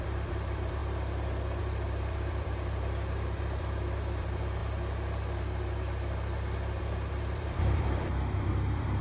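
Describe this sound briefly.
John Deere 400 garden tractor's twin-cylinder engine running steadily, its level jumping abruptly a few times.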